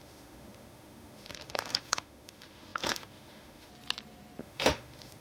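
Plastic binder page sleeves crinkling as binder pages are flipped and handled, in a few short, separate crackles and knocks, the loudest about four and a half seconds in.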